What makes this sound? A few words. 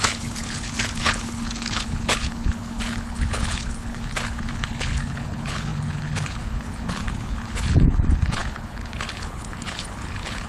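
footsteps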